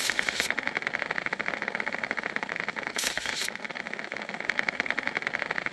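Needle-EMG loudspeaker playing the motor unit potentials of a contracting triceps brachii as a rapid, steady crackle of clicks. The unit firing rate is rising and new motor units are being recruited as the voluntary contraction increases. Brief bursts of hiss break in about every three seconds.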